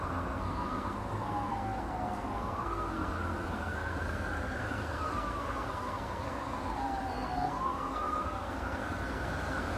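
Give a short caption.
Emergency vehicle siren in a slow wail.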